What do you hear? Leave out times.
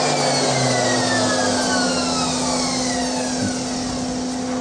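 CNC router spindle motor whining at speed.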